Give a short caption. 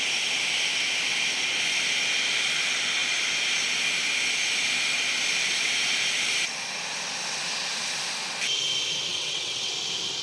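Jet engines of F/A-18 Hornets running on the flight line: a steady rushing noise with high-pitched turbine whine. It comes in several clips joined by abrupt cuts, and in one of them a lower tone falls slowly.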